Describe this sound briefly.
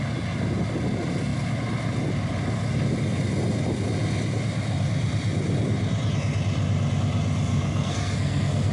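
Diesel-electric freight locomotives passing close below, their engines a steady, deep drone.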